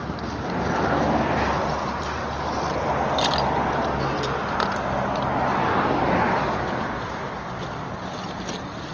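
A motor vehicle passing, its engine and tyre noise swelling over a couple of seconds, holding, and fading away near the end. A few light clinks of lumps of charcoal being handled in a metal stove.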